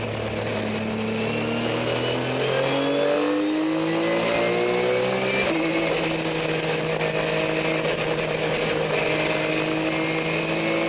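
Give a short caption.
Racing car engine heard from inside the cabin at track speed, its revs climbing under acceleration and stepping down at several gear changes, with no speech over it.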